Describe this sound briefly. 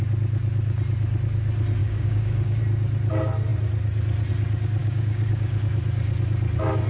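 Metro-North GE Genesis P32AC-DM diesel locomotive approaching and passing, its engine running with a loud steady low drone.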